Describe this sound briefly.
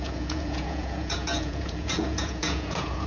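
A metal spoon clinking against a stainless steel bowl of cooked fruit in a series of sharp, irregular taps.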